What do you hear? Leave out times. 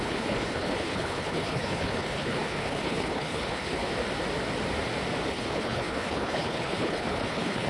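Steady rushing of a fast, rain-swollen mountain stream running high over its shallow bed.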